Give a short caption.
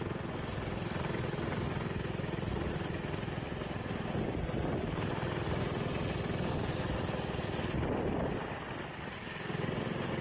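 Mini bike's small engine running under way as the bike is ridden.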